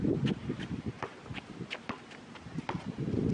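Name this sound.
basketball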